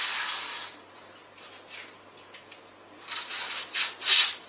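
Curtain being drawn across a window: a scraping swish about a second long at the start, then three shorter swishes past the three-second mark.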